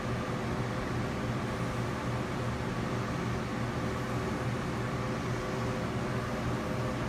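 A steady machine hum with hiss, with a low drone and a few fainter steady tones above it.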